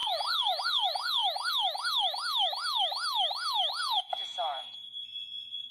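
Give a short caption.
A wireless smoke detector set off by smoke from burning paper, with its alarm system's host unit sounding as well. A continuous high piercing tone sounds together with a siren of rapid rising-and-falling sweeps.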